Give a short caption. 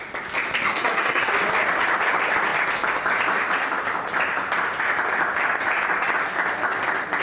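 A small group of people clapping.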